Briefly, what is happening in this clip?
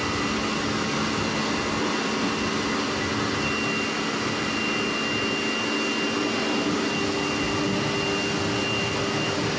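Kärcher electric pressure washer running steadily as it rinses soap off a motorcycle: the motor and pump give a steady high whine over the hiss of the water jet.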